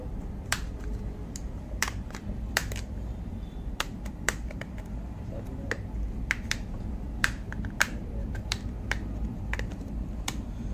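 Many sharp plastic clicks at irregular intervals as the snap-fit back cover of a Xiaomi Redmi 5A is prised off around its edges, its clips popping loose one after another, over a steady low hum.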